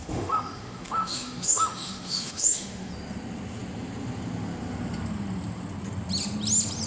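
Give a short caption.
Wild birds singing: three spells of rapid, high, curving notes.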